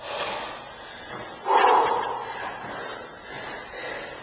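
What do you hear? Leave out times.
A man breathing hard, catching his breath after an all-out bout of running in place.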